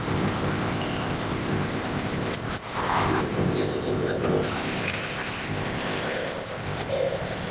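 Street traffic noise: a steady hum of vehicles and engines, with a brief sharp click about two and a half seconds in.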